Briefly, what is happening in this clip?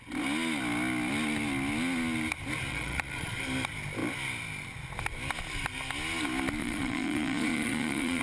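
KTM motocross bike engine revving hard on a dirt track, the pitch climbing and dropping over and over as the rider works the throttle and shifts, under steady wind noise on the bike-mounted camera with occasional knocks from the track.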